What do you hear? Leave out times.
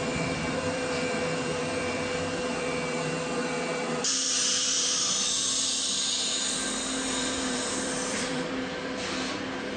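CNC router with a 9 kW air-cooled HSD spindle running and cutting MDF: a steady whine over machine noise.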